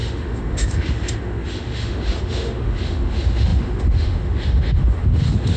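Birds chirping, a few short high calls each second, over a low rumble of wind on the microphone.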